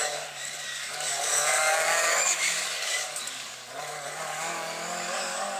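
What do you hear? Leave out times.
BMW E30 rally car's engine at full throttle as the car passes, its pitch climbing through the gears with short steps between pulls.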